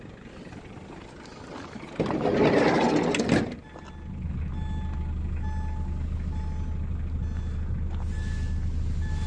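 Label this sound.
vehicle engine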